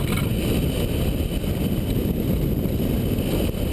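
Wind rushing over the microphone of a camera mounted on a hang glider during its launch run and first seconds of flight: a loud, steady low rumble, the sound of the glider's airspeed.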